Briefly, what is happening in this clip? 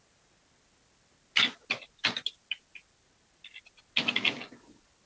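Computer keyboard typing: quick clusters of key clicks as a command is typed.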